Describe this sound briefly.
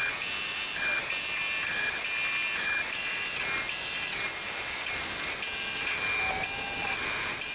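Vevor 7x14 mini lathe turning a steel bar with a hand-fed cutting tool.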